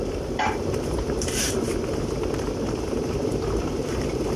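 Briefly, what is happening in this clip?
A metal turner clinking and knocking against a frying pan while an omelet cooks: a handful of short, sharp knocks spread out.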